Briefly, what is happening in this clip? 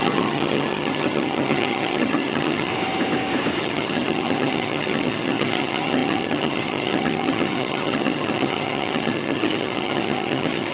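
Long container freight train hauled by a CC 206 diesel-electric locomotive passing at close range, the wagon wheels clattering over the rails in a steady rumble.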